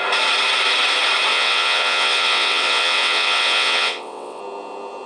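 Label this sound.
sound decoder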